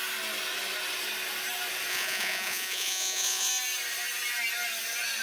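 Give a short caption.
Handheld rotary power tool running at high speed.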